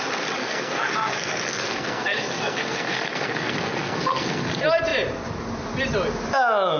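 Longboard wheels rolling fast over asphalt, a steady rushing roar. Near the end a few short shouted voices break through, one falling in pitch.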